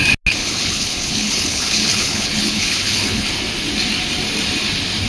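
Steady hissing factory workshop noise, broken by a split-second gap under half a second in.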